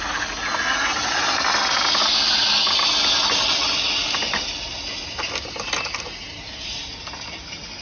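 Plastic toy garbage truck pushed by hand across a wooden floor: a hiss of its wheels rolling, swelling and then fading, with a few light clicks.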